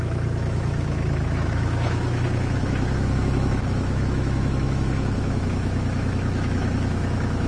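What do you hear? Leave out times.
Tractor engine running at low speed, steady and loud, its note shifting a couple of times as the rear tyre rolls over a basketball. There is no bang: the ball does not burst.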